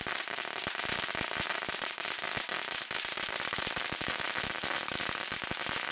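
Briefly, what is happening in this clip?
A long string of firecrackers going off in a continuous, rapid stream of pops.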